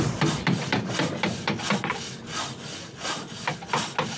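A quick, uneven series of short rasping strokes, about three a second.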